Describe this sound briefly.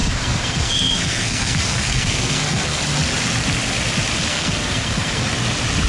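Steady rushing of running water.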